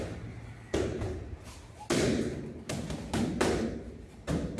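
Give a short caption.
Punches and kicks landing on focus mitts.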